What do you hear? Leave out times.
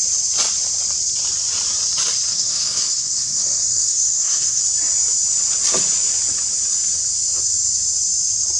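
A steady, high-pitched drone of insects in the trees, with scattered light clicks and rustles.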